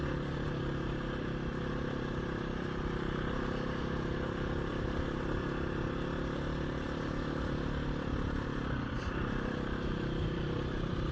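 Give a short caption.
KTM 350 EXC-F dirt bike's single-cylinder four-stroke engine running steadily under load as it climbs a grassy lane uphill.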